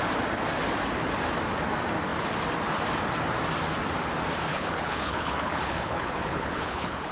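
Steady rushing noise of a water curtain's falling sheet of water, mixed with city street traffic, fading out near the end.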